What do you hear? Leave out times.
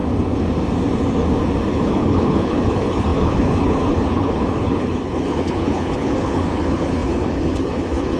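Jet airliner engines running at taxi power close by, a steady noise that hardly changes.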